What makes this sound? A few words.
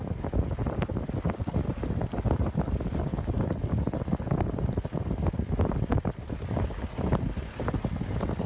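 rumble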